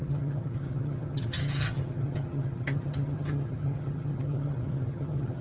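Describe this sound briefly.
Light handling sounds of a rubber GT2 timing belt being threaded through a 3D-printed plastic carriage.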